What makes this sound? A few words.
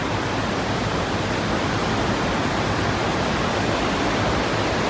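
ambient noise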